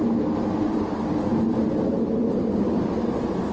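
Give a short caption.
Steady low mechanical rumble of engine noise.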